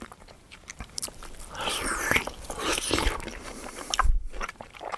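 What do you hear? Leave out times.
A person biting into a juicy piece of fruit and chewing it, in irregular bouts, with a few louder bites standing out.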